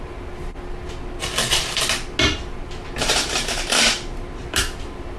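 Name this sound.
go stones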